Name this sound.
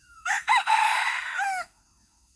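rooster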